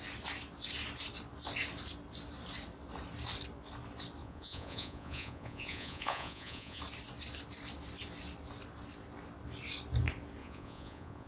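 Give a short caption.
Hands pinching and rolling a ball of soft bread dough on a marble countertop.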